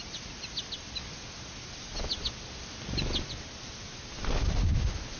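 Short, sharp, high chip calls from a songbird, in small clusters of two to four, repeated several times. Soft low rumbles come in between, the loudest a little past the middle.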